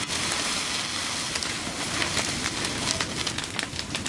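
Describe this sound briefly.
Wooden annex burning fully ablaze: the fire crackles steadily with many sharp, irregular pops and snaps.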